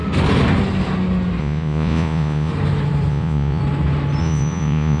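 Alexander Dennis Enviro200 bus's diesel engine running, heard from inside the saloon, its pitch stepping down about two seconds in. A faint high-pitched squeal comes in near the end.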